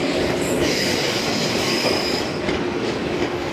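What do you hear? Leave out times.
JR West 115-series electric train moving away along the track.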